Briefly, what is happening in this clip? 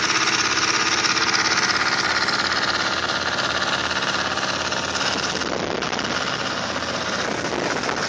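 Engine of construction-site machinery running steadily during a concrete pour.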